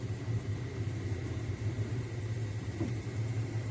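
Small motorboat's engine running steadily under way: a low, even hum with a steady hiss of water and air over it.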